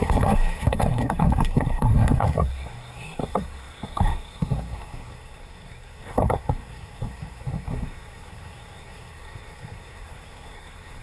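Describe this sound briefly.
BMW adventure motorcycle ridden over a rocky gravel track: the engine runs under a stream of rattles and knocks as the bike bounces over loose stones.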